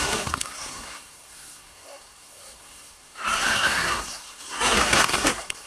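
Traxxas Summit RC truck's electric motor and drivetrain whining, the pitch rising and falling with the throttle. The whine drops away for about two seconds, returns, and near the end the tyres crunch and clatter loudly over dry leaves and rocks.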